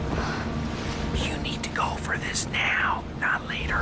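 A man whispering, a few breathy phrases that begin about a third of the way in.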